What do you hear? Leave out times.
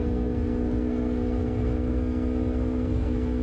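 Aprilia Tuono V4 Factory's V4 engine running hard under load, heard from the bike itself with wind rush on the microphone.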